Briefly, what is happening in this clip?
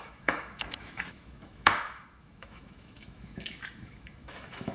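Eggs cracked against a glass mixing bowl and dropped in: a run of sharp taps and clinks of shell and glass.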